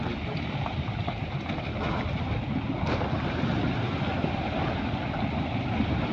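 Boat engine running steadily, a continuous din under the noise of the crew working the net.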